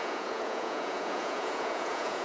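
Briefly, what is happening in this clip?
R179 subway train pulling out of the station, its running noise building as it gets under way.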